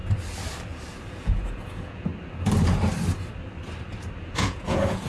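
Cardboard box being handled as its packing tape is slit open: scraping and rustling of cardboard, with one sharp click about four and a half seconds in.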